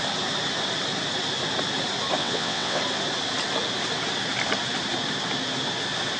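Steady, high droning hiss of forest insects such as cicadas, with a few faint short calls over it.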